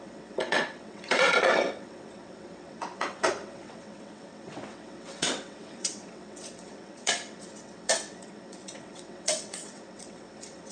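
Metal kitchen tongs clinking and scraping against a crock pot insert and a plate as chicken pieces are moved in: a string of sharp clinks a second or so apart, the loudest clatter about one and a half seconds in.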